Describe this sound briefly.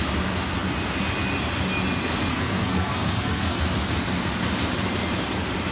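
Diesel freight train passing.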